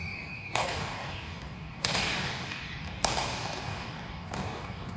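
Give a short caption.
Badminton rally on an indoor court.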